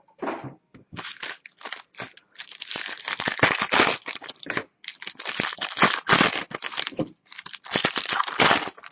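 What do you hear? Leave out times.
Foil wrappers of baseball card packs crinkling and tearing as the packs are ripped open, mixed with cardboard box flaps being handled. The crackling runs in dense spells.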